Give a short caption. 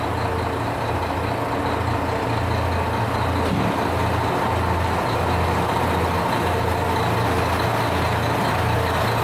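KiHa 54 diesel railcar's engine idling while the car stands at the platform.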